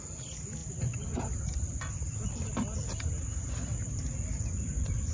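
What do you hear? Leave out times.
Insects chirring in a steady, high-pitched, unbroken drone.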